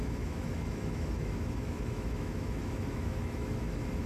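Steady low rumble of running machinery, with a few faint steady hums above it.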